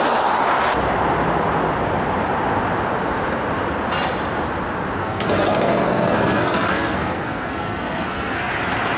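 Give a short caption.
City street traffic.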